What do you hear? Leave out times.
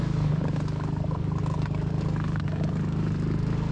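Small kids' ATV engine running at a steady low speed as the quad is driven through deep pond water.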